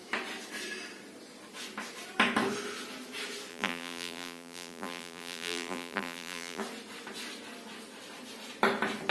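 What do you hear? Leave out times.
Chalk writing on a chalkboard: faint scratchy strokes broken by sharp taps as the chalk strikes the board.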